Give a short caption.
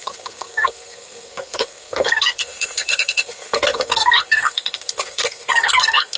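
Diced carrots and peas tipped from small bowls into a nonstick wok of beef mince and stirred with a wooden spoon: a run of quick clicks, taps and patter, with a few short squeaky scrapes.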